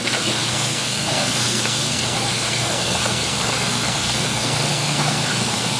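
Kitchen tap running in a steady stream into a glass bowl of water, while hands swish fresh coriander leaves in it to wash them.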